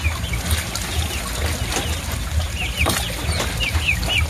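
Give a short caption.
Hands sorting through a wet fine-mesh net in shallow water, with small splashes and knocks, over a low rumble.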